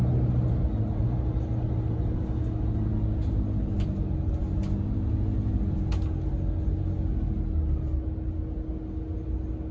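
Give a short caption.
Volvo B7RLE bus's rear-mounted six-cylinder diesel engine and drivetrain heard from inside the passenger cabin while driving, the engine note changing pitch several times.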